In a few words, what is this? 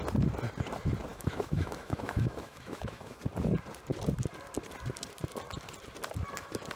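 gunshot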